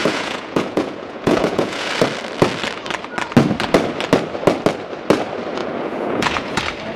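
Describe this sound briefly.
Fireworks display: aerial shells bursting in quick, irregular succession, many sharp bangs over a continuous rushing, crackling noise.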